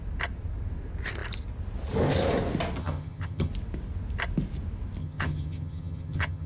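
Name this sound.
clock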